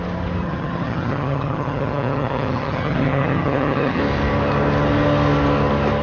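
Small outboard motor on an open boat running, its pitch rising about two and a half seconds in as the boat speeds up and moves off, then holding steady.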